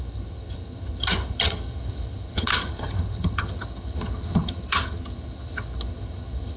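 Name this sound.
turntable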